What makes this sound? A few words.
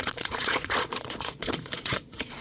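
card pack wrapper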